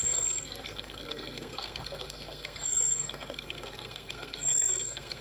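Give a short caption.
Water trickling steadily.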